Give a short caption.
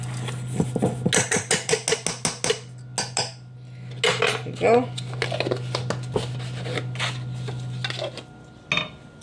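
Metal measuring spoon clinking and tapping against a stainless steel mixing bowl.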